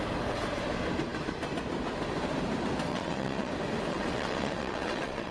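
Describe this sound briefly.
Freight train passing close at speed: a steady loud rumble and rattle of the cars' wheels over the rail joints.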